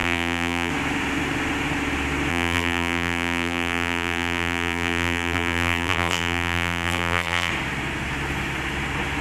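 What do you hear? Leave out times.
Kobelco SK50 mini excavator's diesel engine running steadily under load as the machine crawls up onto a trailer ramp, with scattered sharp knocks and clanks from the tracks and steelwork.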